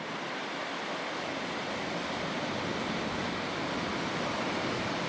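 Atlantic Ocean surf breaking and washing on a sandy beach: a steady roar of noise that swells slightly in the second half.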